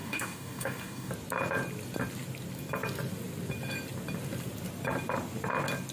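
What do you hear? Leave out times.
Hands mixing raw shell-on prawns in a wet marinade on a plate: a wet rustle with irregular clicks and knocks of prawns and fingers against the plate, a few of them louder.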